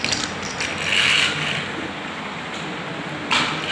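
Light handling noises: a few small clicks near the start, a short scrape about a second in, and one sharp knock about three and a half seconds in.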